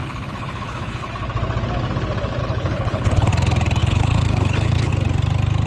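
Diesel tractor engine running close by, climbing in revs about halfway through and holding at higher revs.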